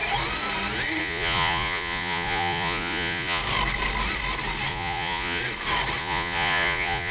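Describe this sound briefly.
RC car's motor whining, its pitch sweeping up and down again and again as the car speeds up and slows through the corners, over a constant rushing noise.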